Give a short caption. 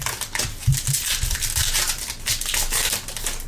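Foil wrapper of a Panini Phoenix football card pack crinkling and tearing as gloved hands rip it open and peel it apart, a long run of irregular crackles with a few soft low knocks from handling.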